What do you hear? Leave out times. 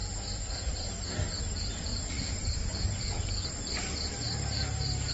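Insects chirping steadily in the background.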